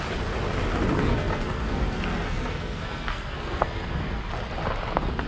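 Car driving slowly over a loose gravel and dirt road: a steady crunch of tyres on stones, with scattered small clicks from pebbles, over a low rumble.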